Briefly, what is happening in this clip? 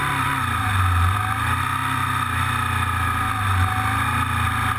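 Aprilia Tuono Factory motorcycle engine running hard on track, heard from an onboard camera on the bike.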